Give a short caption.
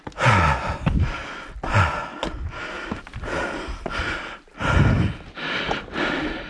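A person breathing hard close to the microphone.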